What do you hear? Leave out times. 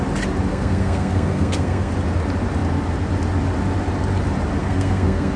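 A steady low mechanical hum, with a few faint sharp clicks.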